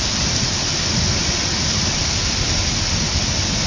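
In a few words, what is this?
rain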